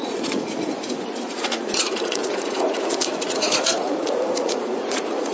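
A body-filler spreader scraping and tapping on the steel side panel of a pickup bed as filler is worked on. There is one sharp click about one and a half seconds in, then a run of short scrapes for the next two seconds.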